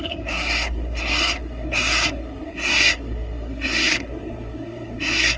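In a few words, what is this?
barn owl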